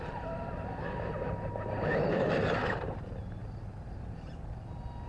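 Electric RC rock crawler's motor and drivetrain working as the truck climbs over rocks and a tree root, with a faint steady whine and one louder burst of drive noise about one and a half seconds in.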